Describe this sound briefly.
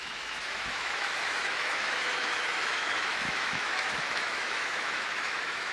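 A large audience applauding.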